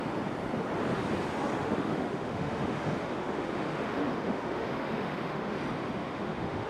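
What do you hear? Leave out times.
Storm surf breaking: a steady, continuous wash of crashing waves.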